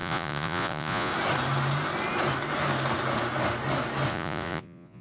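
Electric mixer grinder running at full speed, blending cooked tomato and onion masala into a purée in its jar. The motor starts abruptly and cuts off about four and a half seconds in.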